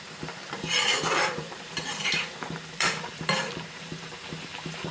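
Metal spoon stirring a boiling fish curry in a black wok: wet swishing and scraping through the broth, with a sharp clink of the spoon against the pan about three seconds in and a few lighter taps after it.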